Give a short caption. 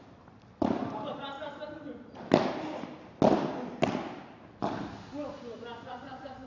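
A padel rally.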